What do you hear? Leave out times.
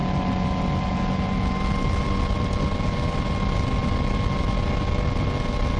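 Caterham Supersport's four-cylinder engine pulling at high revs, heard onboard in the open cockpit over heavy wind noise.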